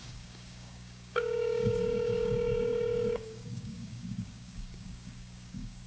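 A telephone ringing tone of a call being placed: one steady two-second tone starting about a second in, over a low muffled murmur.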